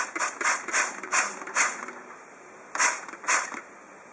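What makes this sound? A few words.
spray bottle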